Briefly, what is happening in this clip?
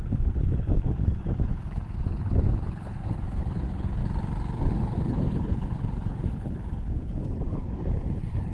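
Outdoor location sound of a motor vehicle engine running, with a heavy, uneven low rumble like wind on the microphone and people talking in the background.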